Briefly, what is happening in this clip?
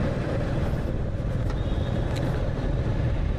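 Motorcycle engine running steadily at cruising speed, with road noise, heard from the rider's seat.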